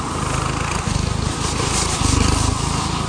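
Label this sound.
cat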